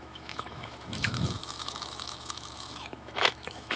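Popping candy (Pop Rocks) crackling in a mouth close to the microphone: faint, irregular pops and snaps, with a brief low hum about a second in.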